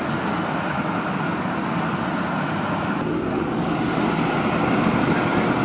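Propane-fired chile roaster running: the gas burners make a steady rushing noise under the rotating wire-mesh drum of green chiles, a little louder in the last seconds.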